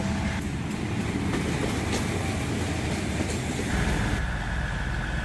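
Diesel railcar train rolling past with wheels clattering over the rail joints. About four seconds in, this gives way to a deeper, steadier diesel rumble with a steady high whine.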